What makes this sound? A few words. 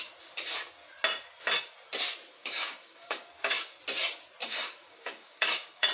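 spatula scraping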